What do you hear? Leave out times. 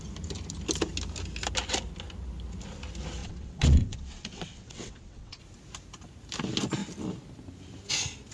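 Handling noise on a car dashboard: scattered clicks and rustles of cables and small plastic gear being moved about.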